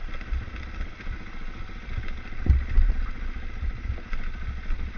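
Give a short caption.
Dirt bike engine running at a steady, low trail pace, with irregular low thumps and knocks as the bike rides over a rough, stony track.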